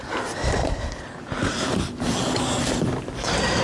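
Rubber door weatherstrip being pulled off the pillar's flange by hand: irregular rubbing and peeling with several sharp clicks against the plastic pillar trim.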